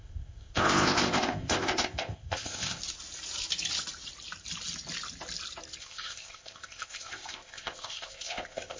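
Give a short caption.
Water from a garden hose running and splashing onto skinned goat carcasses in a large aluminium cooking pot as they are rinsed by hand.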